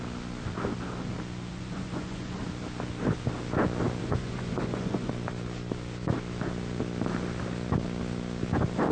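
A steady low electrical hum, with scattered irregular clicks and pops, denser around a third of the way in and again near the end.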